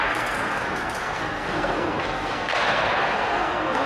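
Ice hockey game play in an arena: a steady scraping hiss of skates on the ice, with a sharp knock of stick or puck about three seconds in, followed by a louder scrape.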